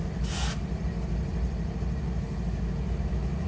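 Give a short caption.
CSX diesel freight locomotives rolling slowly past with a steady low engine rumble and hum.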